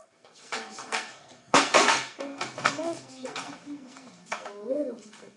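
A child's voice making wordless vocal sounds, with a loud breathy rush of noise about one and a half seconds in.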